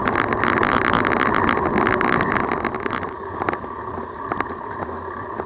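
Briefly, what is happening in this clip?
Bicycle riding along a track: tyre rolling noise and wind with scattered small rattles and clicks.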